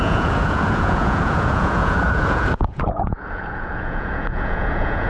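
Water rushing and churning down a water-slide channel, heard close up from a rider sliding feet first, as a steady loud rush. About two and a half seconds in it stutters and drops out briefly in splashes, then comes back duller.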